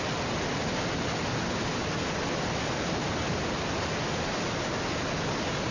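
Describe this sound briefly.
Flood-swollen river rushing through rapids and cascades in a rock gorge: a loud, steady roar of whitewater that does not change.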